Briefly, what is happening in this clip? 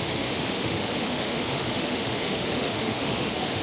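Steady rush of water flowing over the rocks of a shallow creek.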